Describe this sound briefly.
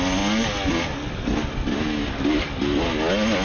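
Dirt bike engine running under way, its pitch rising and falling again and again as the rider opens and closes the throttle and shifts on a trail.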